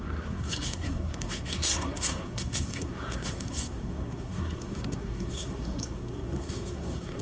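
Buck knife working along a largemouth bass on a plastic cutting board: scattered small clicks and scrapes of the blade against the fish's scales, bones and the board, the sharpest pair of clicks about one and a half seconds in, over a faint steady hum.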